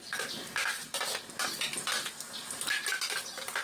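Metal ladle clinking and scraping against a blender jar and the wok in quick, irregular knocks as thick blended chili paste is scraped out into the pan.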